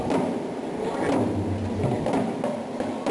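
Rope-laced drum struck in loose, uneven beats, about two a second, over a steady low hum.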